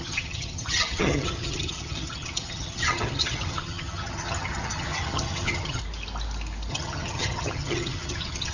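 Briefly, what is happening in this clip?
Water dripping and trickling, with scattered small clicks and knocks over a steady low hum.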